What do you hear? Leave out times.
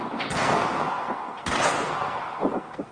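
Four loud bangs at uneven intervals, each trailing off into a rushing noise.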